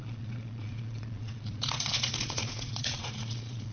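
Crinkling and crunching as a fried crab rangoon and its small plastic sauce cup are handled and bitten into. There is a dense patch of crackling about two seconds in and one sharp crack about a second later.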